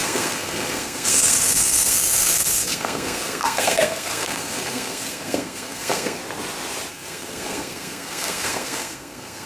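Aerosol spray can sprayed in one hissing burst of about a second and a half, starting about a second in. A few clicks and knocks follow as it is handled.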